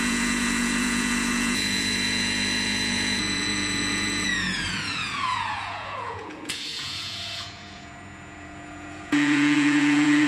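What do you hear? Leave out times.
CNC wood lathe running.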